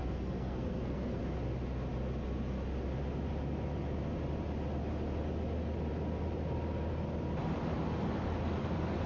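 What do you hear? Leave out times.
Zenith CH-750 Cruzer's piston engine and propeller running steadily in flight, heard from on board.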